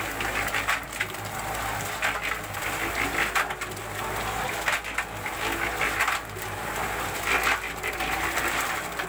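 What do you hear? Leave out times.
GEPCO mini concrete mixer turning with a steady motor hum while wet concrete and gravel tumble and clatter out of the tipped drum as it is emptied.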